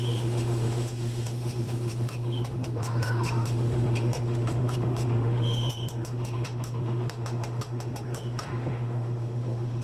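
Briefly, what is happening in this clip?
Metal spoon stirring vegetables in an aluminium wok, scraping and clicking against the pan.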